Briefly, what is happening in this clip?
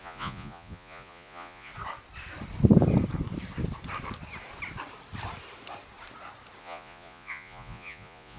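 A Staffordshire terrier and a Labrador playing tug with a rope toy, making dog sounds as they tussle.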